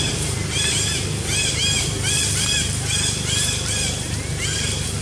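Short, high-pitched arched chirping calls repeating several times a second, some overlapping at different pitches, over a steady low rumble.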